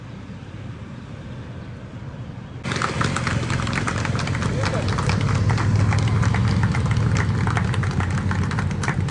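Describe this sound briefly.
Police motorcycles running at low speed in formation.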